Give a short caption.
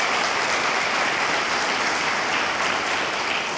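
Seated audience applauding.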